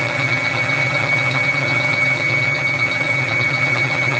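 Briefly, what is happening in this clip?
Vertical milling machine running with its power quill feed plunging an end mill into an aluminium block.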